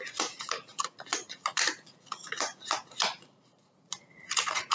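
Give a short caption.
A deck of oracle cards shuffled by hand.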